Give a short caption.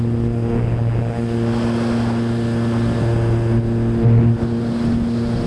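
Fixed-wing FPV model plane's motor and propeller running at a steady pitch, heard close from the onboard camera in climbing flight, with air rushing past.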